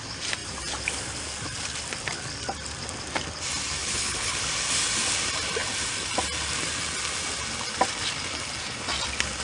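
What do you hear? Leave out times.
Juices and basting sauce dripping from a spit-roasted whole chicken onto hot charcoal, sizzling steadily with scattered crackles and pops.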